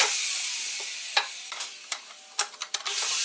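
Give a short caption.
A cordless impact driver runs in bursts as it drives screws into pine boards. Later a pneumatic brad nailer fires many sharp shots into the wood, some in quick runs, with stretches of steady hiss in between.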